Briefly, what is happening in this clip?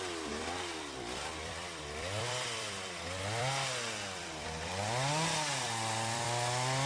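Chainsaw engine revving up and down over and over, its pitch rising and falling with each rev over a loud buzzing rasp.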